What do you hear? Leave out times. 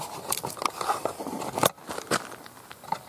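Camera tripod being set up and adjusted by hand: irregular clicks, knocks and scrapes of handling, with stretches of rustling.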